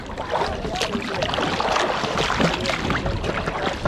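Water sloshing and splashing close around a camera held at the surface, with many small sharp splashes from swimmers moving in the water.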